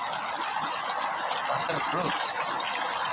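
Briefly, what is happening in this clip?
Steady rushing of river water.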